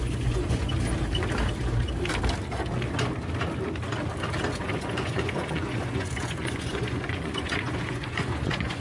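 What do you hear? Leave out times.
Progear electric trike with a 36 V front hub motor riding along the trail towing a homemade camper: a steady mechanical whirr and low hum with many small clicks and rattles.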